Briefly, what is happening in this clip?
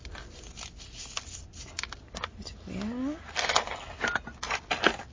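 Gravelly top-dressing granules (zeolite) being stirred and scooped with tweezers and a plastic spoon in a plastic tub. The result is scattered small clicks and gritty rustling as the grit shifts and tinkles against the plastic.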